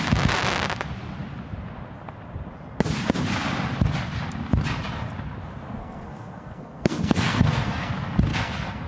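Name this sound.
fireworks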